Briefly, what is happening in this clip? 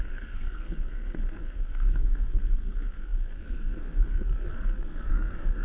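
A mountain bike rolling fast down a dirt singletrack, heard from a camera on the bike or rider: a steady rumble and rattle of tyres and frame with wind buffeting the microphone.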